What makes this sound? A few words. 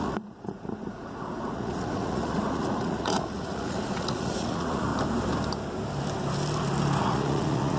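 car engine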